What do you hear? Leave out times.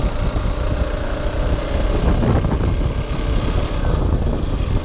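Motorcycle running as it is ridden along, with a loud, uneven low rumble of wind on the microphone over the engine.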